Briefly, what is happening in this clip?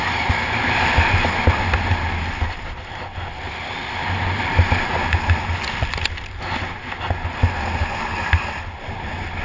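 Snowboard running fast down a steep powder couloir, its base hissing and scraping through the snow, with wind buffeting the microphone in a low rumble.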